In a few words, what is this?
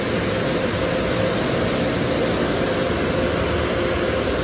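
car wash dryer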